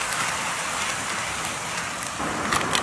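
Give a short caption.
HO-scale model train running on sectional track.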